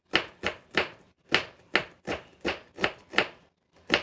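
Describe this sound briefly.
Kitchen knife slicing an onion on a plastic cutting board.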